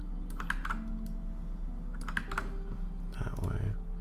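A few separate keystrokes and clicks on a computer keyboard as rotation values are typed in, over a steady low hum.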